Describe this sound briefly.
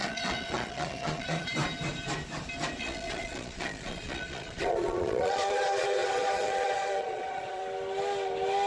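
Virginia & Truckee No. 29, a 2-8-0 steam locomotive, working past with rhythmic exhaust chuffs and steam hiss.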